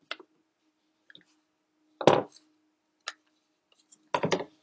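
A few separate small clicks and taps from handling a 12-gram CO2 cartridge and a bottle of pellet gun oil. The loudest comes a little past two seconds in, and a short cluster of clicks follows near the end.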